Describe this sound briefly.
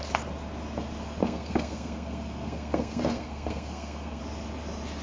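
Marker pen writing on a whiteboard: short, scattered strokes, taps and squeaks of the felt tip.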